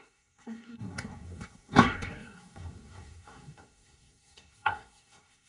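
Stainless-steel steamer tiers and dishes clinking and knocking, with one loud metallic clang about two seconds in that rings on briefly.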